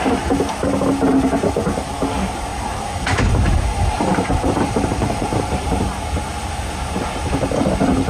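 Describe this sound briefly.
Ride noise of a moving railway carriage heard from inside.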